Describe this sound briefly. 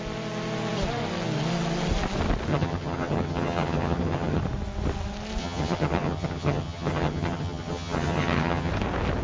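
Wind buffeting the microphone, a loud steady rumble.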